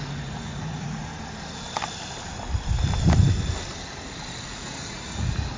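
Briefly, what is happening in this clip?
Small quadcopter drone's motors and propellers whining faintly and steadily.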